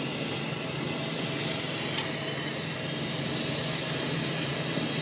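Oxy-fuel brazing torch with a Captain Hook wrap-around tip, its flame burning with a steady hiss as it heats a copper refrigerant joint on a compressor for brazing.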